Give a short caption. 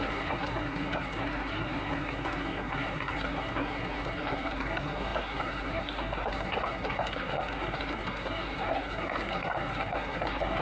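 Aquarium water bubbling and dripping in many small irregular plinks, over a steady low hum from the tank's running equipment.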